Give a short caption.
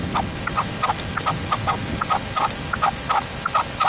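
Red-legged partridge calling.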